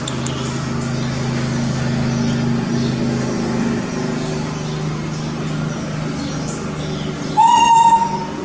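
A baby macaque gives one short high-pitched call near the end, rising a little and then held, over a steady low hum.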